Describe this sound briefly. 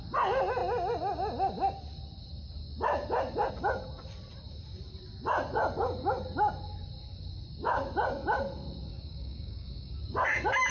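Red junglefowl calling: a few faint clucks early.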